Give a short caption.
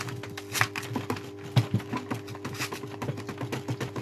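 Quick, irregular light clicks and taps of stiff beeswax foundation sheets being handled and lifted off a stack in a wooden cutting jig.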